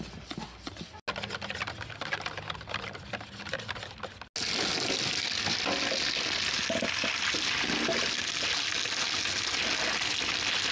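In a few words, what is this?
running water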